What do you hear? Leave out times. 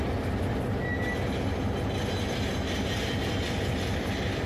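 Goods train of railway tank wagons rolling past as it pulls out, a steady rumble of wheels on rail.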